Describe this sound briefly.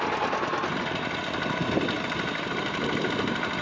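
Single-cylinder diesel engines of two-wheel walking tractors chugging under load as several, pulling loaded trailers, pass one after another. The sound swells and fades as each goes by.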